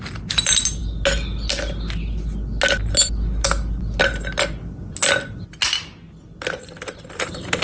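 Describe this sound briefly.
Chunks of crushed aluminum cans dropped and packed by hand into a crucible: a series of irregular light clinks and taps, some close together.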